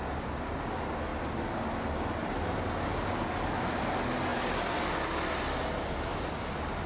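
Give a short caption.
Shuttle buses' engines running at a bus interchange, a steady drone of idling and slow-moving buses.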